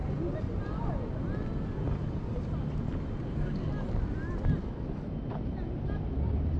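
City street ambience: traffic running and passers-by talking indistinctly, with one sharp click about four and a half seconds in and a vehicle's low engine hum growing near the end.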